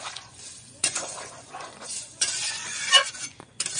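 Long metal spatula stirring a watery vegetable curry in a metal pot, with irregular scrapes against the pot over the hiss of the simmering broth.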